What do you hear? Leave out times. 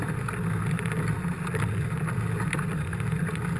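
Mountain bike rolling at speed, heard through an action camera mounted on the bike: a steady low rumble of tyre and wind noise with scattered light clicks and rattles.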